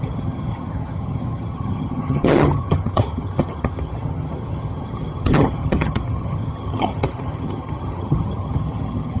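A soccer ball kicked against wooden steps: two loud bangs about three seconds apart, each followed by a few lighter knocks as the ball bounces back and lands.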